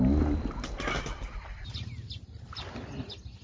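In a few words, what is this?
bird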